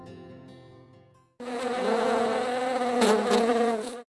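Last guitar notes die away, then about one and a half seconds in a loud bee buzz starts suddenly, wavering slightly in pitch.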